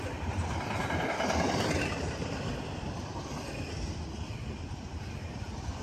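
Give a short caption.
Double-stack intermodal well cars rolling past close by: a steady rumble of steel wheels on rail with some clickety-clack. It swells louder several times as trucks pass.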